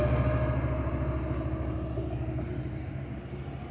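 Metrolink diesel passenger locomotive passing at close range under power, its engine a steady low drone with a thin whine, growing fainter as it moves away while its passenger cars roll past.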